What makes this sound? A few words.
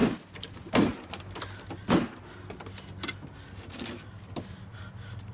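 hammer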